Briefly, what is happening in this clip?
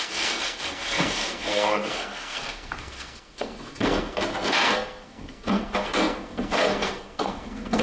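Steel door skin of a 1953 Nash Ambassador being worked from the inside to push out a dent.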